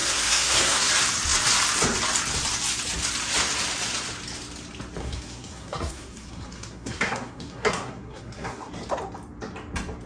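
A steady hiss of unclear origin that fades out over the first half, followed by scattered clicks and knocks of handling as a knobby dirt-bike tire is lifted off a wooden table near the end.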